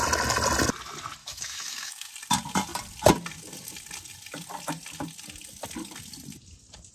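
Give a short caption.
Spring water pouring from a stone spout into a metal samovar.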